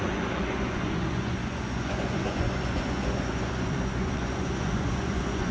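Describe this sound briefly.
A heavy engine running steadily at harvest, a low even drone with a thin high whine above it.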